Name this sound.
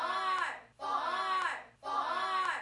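voices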